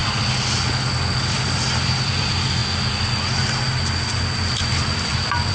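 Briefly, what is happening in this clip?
Steady high drone of insects over a low steady hum.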